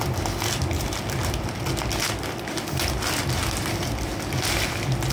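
Scissors cutting through the newspaper and tape wrapped around a potted plant's root ball, with steady paper crinkling and rustling and a few faint snips.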